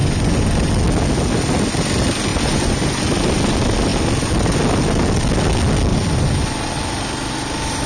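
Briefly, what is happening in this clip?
Kawasaki KLR650's single-cylinder engine running under way, mixed with wind buffeting the microphone.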